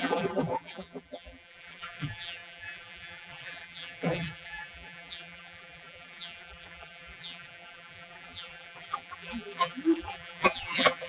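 Chickens' high, falling chirps, repeated about once a second. A burst of noise opens it, a thump comes about three and a half seconds in, and near the end a metal spatula clinks against a steel wok.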